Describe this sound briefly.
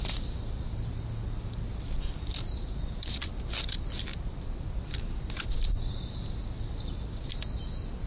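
Small birds chirping and singing over a steady low rumble of outdoor noise.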